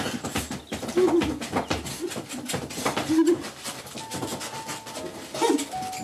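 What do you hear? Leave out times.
Rubber boots stomping a fast, rhythmic beat on a floor during a hoedown-style dance, with a few short vocal whoops between the stomps.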